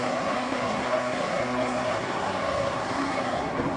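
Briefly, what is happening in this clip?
Detroit Diesel 4-71 two-stroke diesel engine of a Bucyrus-Erie 20-H excavator running steadily at working speed while the machine digs and loads.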